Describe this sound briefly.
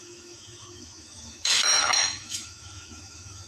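Metal utensils clattering against an aluminium cooking pot.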